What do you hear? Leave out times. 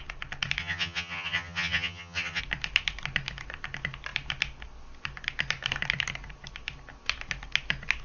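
Continuous typing on a custom mechanical keyboard: a steady, dense stream of key clacks with no real pauses.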